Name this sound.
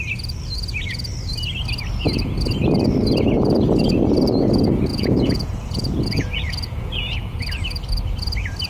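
birds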